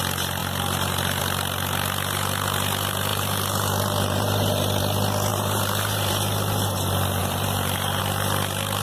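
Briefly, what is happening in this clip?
Fiat 450 / U445 tractor's diesel engine running under load while pulling a plough through grassy ground.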